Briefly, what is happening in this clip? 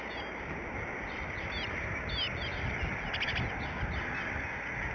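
Outdoor background of small birds chirping now and then over a steady hiss.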